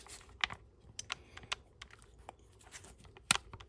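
Steel impact sockets clicking and clacking as they are handled and a 19 mm socket is pushed onto the anvil of a stubby impact wrench, a tight fit. Scattered light clicks, with two loud clacks near the end.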